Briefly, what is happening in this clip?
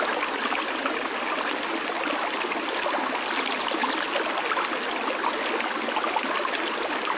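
Shallow stream running steadily over a rippled bed.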